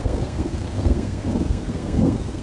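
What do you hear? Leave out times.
Thunderstorm.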